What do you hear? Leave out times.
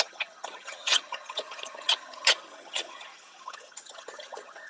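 Small drops and plops in shallow lake-edge water.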